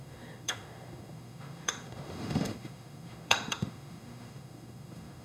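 A metal fork clinking a few times against a small ceramic bowl while it pokes and lifts rehydrated freeze-dried chicken, with a brief soft scrape between the clinks.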